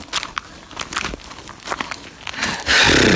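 Footsteps in sandals on a loose, stony gravel path: soft irregular crunches of stones underfoot. Near the end a louder rustling noise comes in.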